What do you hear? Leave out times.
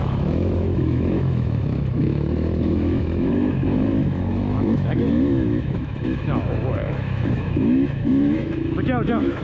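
KTM 300 XC two-stroke single-cylinder dirt bike engine heard from on the bike, revving up and dropping back over and over as the throttle is opened and closed.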